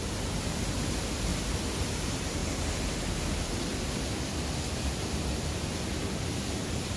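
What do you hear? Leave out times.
Mountain stream water rushing and cascading over rocks in a steady, fairly loud rush.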